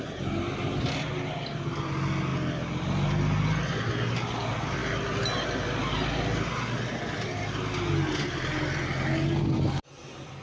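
Heavy diesel earthmoving machinery working, its engine running loudly with the pitch rising and falling under load. The sound drops off suddenly near the end.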